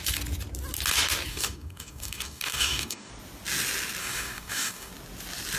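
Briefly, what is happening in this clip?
Slimes squeezed, pressed and pulled apart by hand, several in turn, including a foam-bead slime pressed in a bowl: irregular bursts of crackling, popping and squishing with short quieter gaps, the sound changing character a few times along the way.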